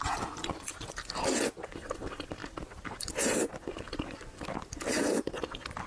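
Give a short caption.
Close-up eating sounds of a person slurping spicy noodles and chewing.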